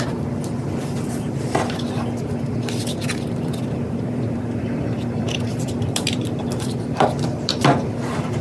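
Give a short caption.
Light plastic clicks and scrapes from handling a DJI Air 2S flight battery and its charging hub as the battery is fitted into a hub slot.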